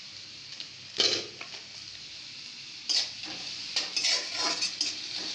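Sliced onions and green chillies sizzling in hot oil in a metal karahi, with a metal spatula scraping against the pan: one loud scrape about a second in, then repeated stirring strokes through the second half.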